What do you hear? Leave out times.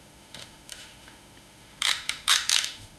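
Cardstock pieces and a glue tape roller being handled: a few faint clicks.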